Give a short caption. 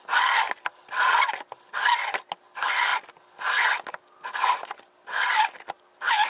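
Screw-on wide-angle conversion lens being unscrewed by hand from a camcorder.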